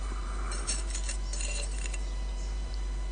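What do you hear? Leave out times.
Steel mason's trowel scraping and clinking against brick tiles.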